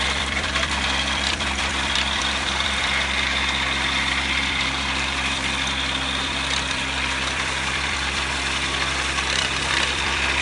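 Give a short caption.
Compact 4WD tractor's engine running steadily under load.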